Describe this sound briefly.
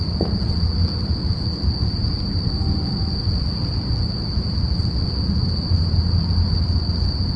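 Night insects singing: a steady, high-pitched chorus that carries on unbroken, over a low background hum.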